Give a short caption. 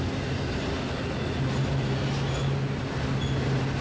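Double-stack intermodal container train rolling past, a steady, unbroken noise of its well cars' steel wheels running on the rails.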